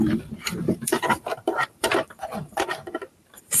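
A run of small, irregular plastic clicks and knocks from a Brother domestic sewing machine being handled and set back down, around the lever that lowers and raises its feed dogs.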